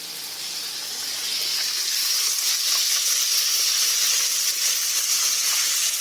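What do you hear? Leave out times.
Fish deep-frying in cooking oil in a wok over a charcoal fire.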